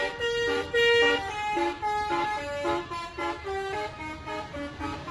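Bus telolet horn, a multi-trumpet air horn, playing a quick tune of short notes that jump from pitch to pitch, several notes a second.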